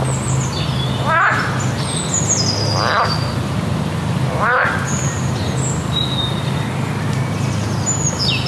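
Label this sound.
frogs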